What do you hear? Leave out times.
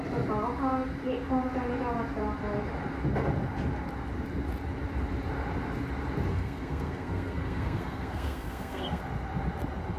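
Electric commuter train running, heard from inside the car: a steady rumble of wheels on rail under a steady electric motor whine.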